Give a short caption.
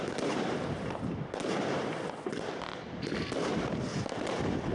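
Aerial fireworks going off in a dense, unbroken barrage: many rapid bangs and crackles overlapping, with no pause.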